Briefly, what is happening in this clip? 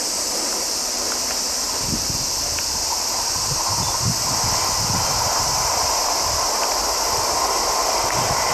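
Steady high-pitched chirring of insects in the surrounding fields, with a few sharp clicks and some low rumbles.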